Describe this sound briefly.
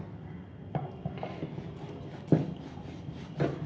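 Wooden rolling pin rolling flatbread dough on a wooden board: a low rolling rub broken by irregular soft knocks of the pin against the board.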